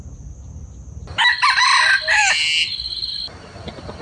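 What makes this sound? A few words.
rooster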